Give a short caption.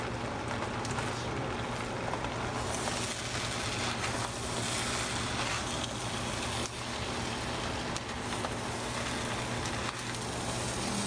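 Spatula stirring and scraping a wokful of shrimp fried rice in a nonstick wok, the rice hissing as it is tossed, in stretches over a steady low hum.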